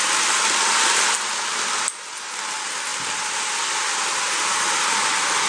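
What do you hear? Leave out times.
O-gauge model train running on three-rail track, a steady whirring, rolling noise of motor and wheels.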